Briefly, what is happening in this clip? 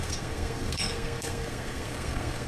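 Cream sauce sizzling and simmering in a stainless steel sauté pan while a whisk stirs it.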